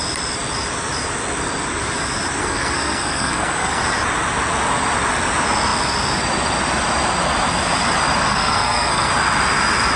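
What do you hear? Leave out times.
Insects calling.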